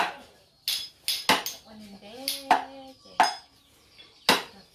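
Cleaver chopping chicken on a thick round wooden chopping board: a series of sharp, uneven chops, about seven in all.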